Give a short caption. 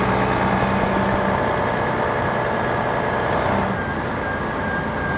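Detroit Diesel Series 60 diesel engine of a 2002 MCI D4000 coach, heard from the rear of the bus. It runs loudly and steadily.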